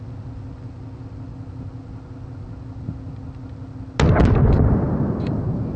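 Controlled demolition blast setting off a block of military flares: one sudden loud boom about three and a half seconds in, with a few sharp cracks right after it and a rumble that dies away.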